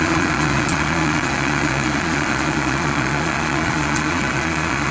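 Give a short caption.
Crawler tractor's 75 hp engine running steadily under load as it pulls a ridging implement through the soil, growing slightly fainter as it moves away.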